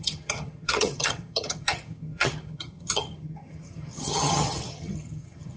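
Sharp, irregular clicks and taps of small metal parts as the printer's ink capping station is moved and set by hand, followed by a short rustling slide about four and a half seconds in.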